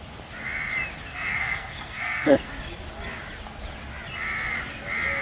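Crow cawing: three harsh caws in quick succession, then two more a couple of seconds later. A short sharp falling sound at the end of the third caw is the loudest moment.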